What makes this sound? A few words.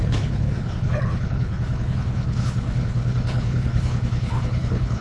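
motorcycle engine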